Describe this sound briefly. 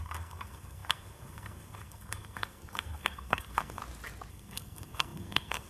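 Ground squirrel gnawing and scrabbling at a plastic toy ball on a tile floor: faint, irregular clicks and scrapes of teeth and claws on plastic.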